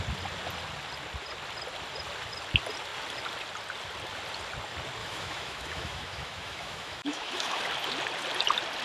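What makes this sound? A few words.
river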